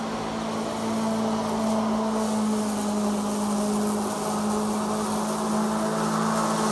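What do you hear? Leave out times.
Greenworks 60V battery-powered self-propelled lawn mower cutting grass.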